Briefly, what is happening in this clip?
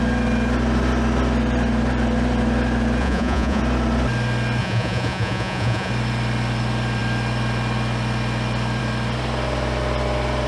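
Kubota BX23s compact tractor's three-cylinder diesel running steadily at about 2500 rpm while the front loader's hydraulics lift and tilt a pallet-fork load.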